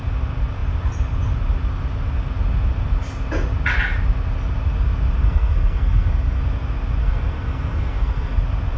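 Coffee pouring from a glass carafe into ceramic mugs, with a couple of brief sharper sounds about three and a half seconds in. A steady low room rumble and a faint hum run underneath.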